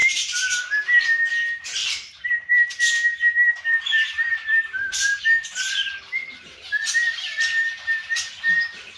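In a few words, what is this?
whistling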